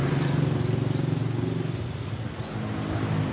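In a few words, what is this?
vehicle engine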